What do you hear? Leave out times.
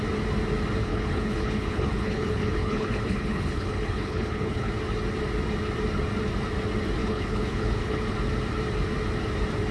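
Steady airliner cabin hum while the plane waits on the ground: an even rumble of air-conditioning and engine noise with a constant mid-pitched tone running through it.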